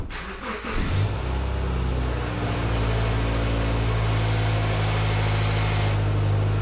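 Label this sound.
car engine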